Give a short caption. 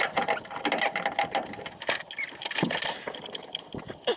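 Irregular clicks, taps and rattles of hand tools against metal fuel-line fittings on a fuel pump mount.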